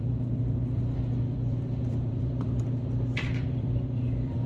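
Steady low background hum, with one short hissing squish about three and a half seconds in as a plastic squeeze bottle of white school glue is pressed.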